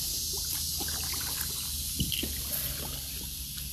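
Kayak paddle strokes in the water while paddling upstream against the current, with the blades dipping and dripping in a run of small splashes and clicks. A single sharper knock comes about two seconds in.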